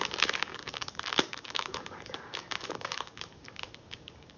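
Crinkling and crackling of a thin clear plastic sticker packet being handled between the fingers: a dense run of crackles that thins out to a few scattered ones near the end.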